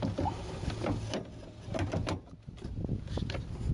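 A string of sharp clicks and knocks as the plastic, magnet-mounted cup holder and the cup in it are handled.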